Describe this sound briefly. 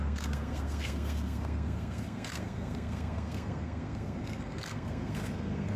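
Outdoor street ambience.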